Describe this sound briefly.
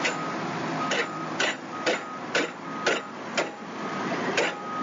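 Hammer striking metal at a vintage car's front wheel hub.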